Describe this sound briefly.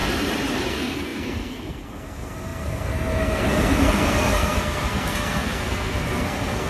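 A freight train rolling past at close range behind an SNCF BB 26000 electric locomotive, its wagons making a steady rolling rumble.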